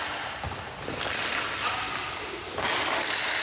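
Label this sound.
ice skates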